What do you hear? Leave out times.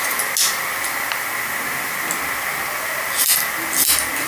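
Barber's scissors snipping hair held over a comb.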